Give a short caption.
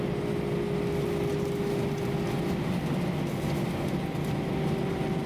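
Airbus A320's IAE V2500 turbofan engines running at taxi power, heard inside the cabin: a steady hum with a whine holding one pitch.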